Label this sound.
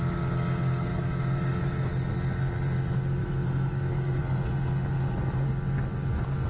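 outboard motor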